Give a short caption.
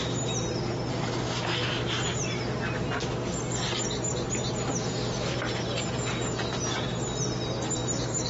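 Birds chirping faintly in the background over a steady low hum.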